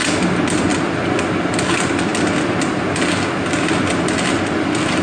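A stickered 3x3 Rubik's cube being twisted by hand: quiet, irregular plastic clicks as its layers are turned.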